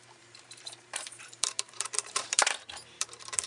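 Steel chuck key clicking and rattling in a mini lathe's three-jaw chuck as the jaws are loosened to free the part: a quick run of sharp metallic clinks, densest between about one and two and a half seconds in.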